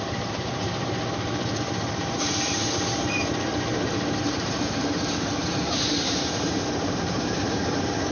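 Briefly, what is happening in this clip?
Passenger train at a station platform: coaches rolling slowly and a KAI CC206 diesel-electric locomotive running, a steady rumble with several brief high-pitched bursts.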